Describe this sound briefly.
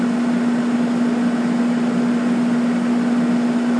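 Steady low hum with a constant even hiss, unchanging throughout: room tone.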